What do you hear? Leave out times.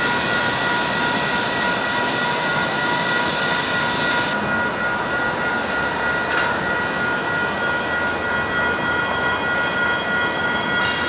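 Adelaide Metro 4000 series electric train pulling into the platform.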